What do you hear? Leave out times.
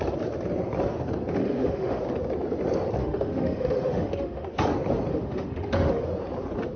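Skateboard wheels rolling steadily over rough concrete, with a few sharp clacks from the board.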